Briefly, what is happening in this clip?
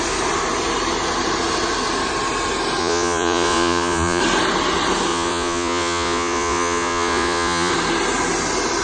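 Handheld hair dryer running steadily, blowing air, its level swelling and dipping slightly as it is moved over the hair.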